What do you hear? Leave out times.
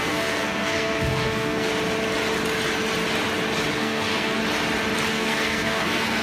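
Hydraulic OCC (waste cardboard) baler and its feed conveyor running: a steady machine din with a constant hum of several steady tones.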